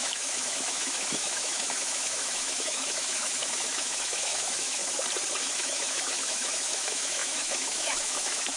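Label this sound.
stream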